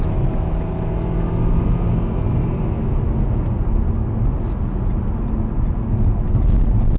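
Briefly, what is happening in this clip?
Car driving: steady engine and road noise.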